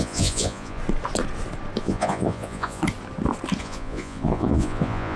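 Stiff waterproof roll-top dry bag being unbuckled and unrolled by hand: crinkling of the coated fabric with a quick string of sharp clicks. A steady hiss sets in near the end.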